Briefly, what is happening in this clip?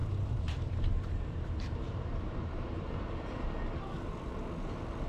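Steady low rumble of a bicycle in motion, with a few faint clicks.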